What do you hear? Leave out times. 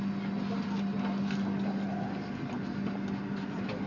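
Interior of a passenger train carriage rolling slowly out of a station: a steady low hum over the rumble of the running train.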